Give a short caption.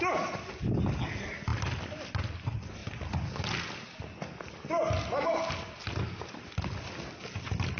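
Voices calling out, with scattered sharp thuds and slaps of a football being thrown and caught by hand and footsteps running on grass.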